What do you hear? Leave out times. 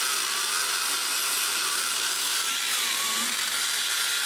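Die grinder with an aluminum cutter running continuously, cutting excess poured aluminum filler out of the exhaust port of a cast-iron big-block Chevy cylinder head. Its whine wavers up and down in pitch as the cutter works.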